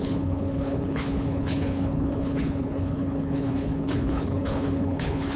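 A steady low hum in the room, with faint scattered taps and rustles as a polish bottle and a cordless drill with a foam buffing pad are handled. The drill is not running.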